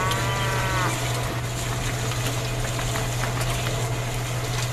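Small electric motor of a miniature cement mixer running steadily, a low hum with a rattly mechanical noise. In the first second a cow's moo, about a second long, sounds over it.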